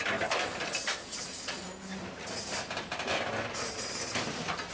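Irregular metallic clanking and knocking, with many sharp strokes over a busy, continuous noise: the sound of railway wagons and track work at the site.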